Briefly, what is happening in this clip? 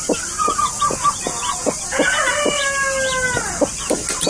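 Australorp and Brahma chicks peeping rapidly and continuously around a blue mother hen, with her low clucking among them.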